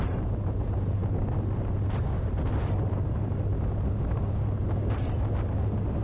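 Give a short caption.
Vehicle engine droning steadily on the move, under heavy wind rush buffeting the microphone.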